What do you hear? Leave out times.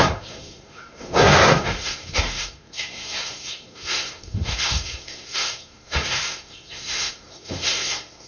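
Broom sweeping a bare cement floor in short repeated strokes.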